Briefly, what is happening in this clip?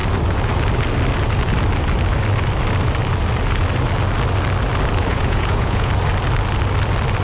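Yamaha FJR1300A motorcycle under way at steady speed: the inline-four engine drones low and steady beneath loud, even wind rush on the microphone.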